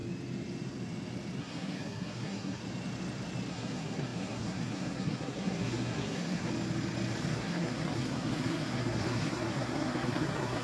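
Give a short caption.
Airbus A330's jet engines running on the ground.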